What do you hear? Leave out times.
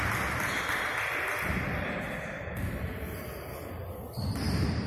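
Basketball game noise.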